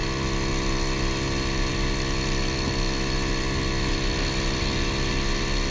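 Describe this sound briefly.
Single-cylinder 125cc pit-bike engine in a Honda ATC70 mini three-wheeler running steadily at a cruise.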